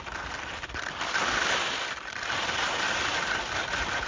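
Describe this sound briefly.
Skis scraping and chattering over rippled, crusty spring snow during a descent.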